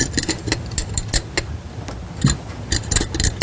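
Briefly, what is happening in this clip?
Makeup tools and containers being handled.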